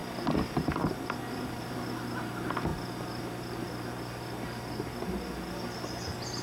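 An insect trilling steadily in a high, pulsing tone over a faint steady hum, with a few sharp clicks about half a second in and a couple more around two and a half seconds in.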